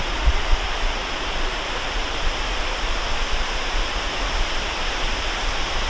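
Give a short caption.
Fukiware Falls: the river spilling over a horseshoe-shaped rock ledge, with a steady rush of falling water. Irregular low rumbles sit underneath.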